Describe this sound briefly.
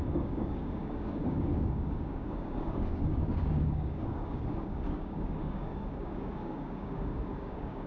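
Low-floor light rail tram running, a steady rumble of the train throughout.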